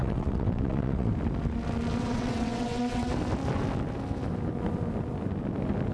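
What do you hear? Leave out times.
DJI Phantom 2 quadcopter's electric motors and propellers whining, recorded by the GoPro mounted on the drone, the pitch dipping and shifting as it manoeuvres.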